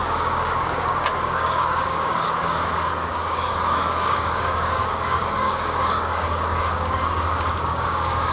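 Massed calling and clucking of a large flock of brown laying hens, a steady din without pause, over a steady low hum.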